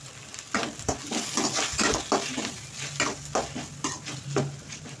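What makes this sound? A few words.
stirring pan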